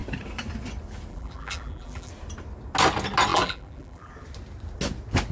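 Sharp metallic clinks and knocks of hand tools and metal parts being handled: a loud cluster a little past the middle and a few more near the end.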